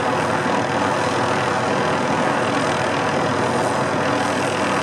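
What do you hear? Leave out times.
Helicopter hovering overhead, its rotor and engine giving a steady drone whose tone shifts slowly now and then as it holds position over the line.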